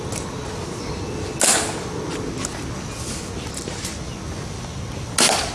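Sharp slaps of hands striking a ceremonial rifle during a guard's rifle inspection. One comes about one and a half seconds in and a quick double comes near the end, with fainter clicks between.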